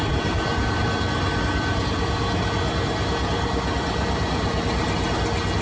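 Steady low mechanical rumble, like an engine idling, with a faint high steady whine above it.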